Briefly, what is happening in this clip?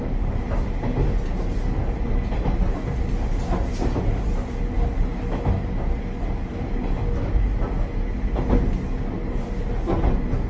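KiHa 37 diesel railcar's DMF14HZ diesel engine droning steadily while the car runs along the line, heard from inside the front of the car. Scattered clicks from the wheels run over it.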